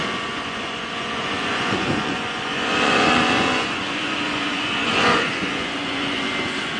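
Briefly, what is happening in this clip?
Aprilia Tuono V4 1100 Factory's V4 engine heard from the rider's seat, pulling at road speed with its pitch climbing over two stretches of acceleration, under steady wind rush.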